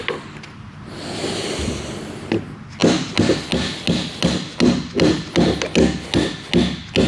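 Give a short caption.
A red plastic mallet tapping a steel shaft into its bore in a lathe's two-speed tailstock gearbox housing.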